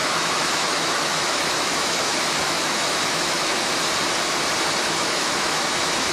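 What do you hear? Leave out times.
Jar filling and packing line running: a loud, steady rushing hiss of factory machinery and conveyors.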